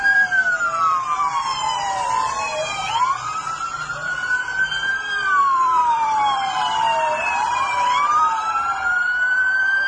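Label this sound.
siren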